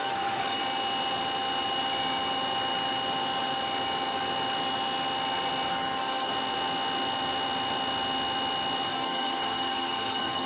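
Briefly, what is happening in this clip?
DoALL DCDS-750SA dual-column horizontal metal-cutting band saw running with its blade feeding down into metal stock. It makes a steady whine of several fixed tones, highest and strongest a high-pitched ring, over an even hiss, unchanging throughout.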